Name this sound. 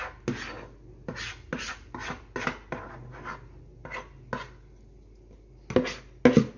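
spoon scraping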